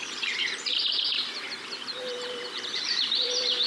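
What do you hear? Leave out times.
Wild birds singing and calling, with overlapping high songs and chirps.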